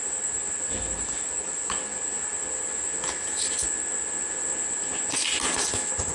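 Printed paper cards and booklets handled and shuffled by hand: a few light taps and rustles, then a louder burst of paper rustling near the end. A faint steady hiss with a thin high-pitched tone sits underneath.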